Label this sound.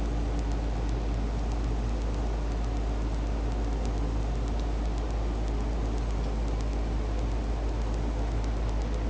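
low hum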